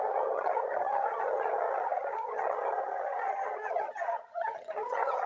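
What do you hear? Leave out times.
Several hounds baying and barking without pause at a leopard up a tree, their howling calls overlapping.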